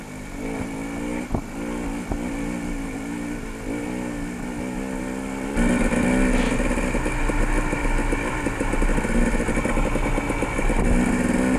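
Dirt bike engine running at light throttle, getting louder from about five and a half seconds in as the bike picks up speed, with a few short knocks.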